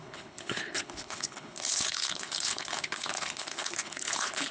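Wrapper of a 2011-12 Elite hockey card pack crinkling and tearing as it is torn open by hand. A dense crackle starts about two seconds in, after a few light clicks.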